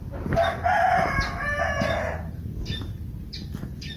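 A rooster crowing once: a long call that starts about half a second in and lasts about two seconds.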